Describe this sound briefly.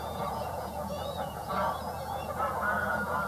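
A flock of geese calling.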